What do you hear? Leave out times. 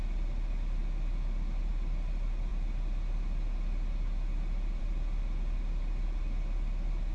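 Semi-truck's diesel engine idling: a steady, unchanging low rumble.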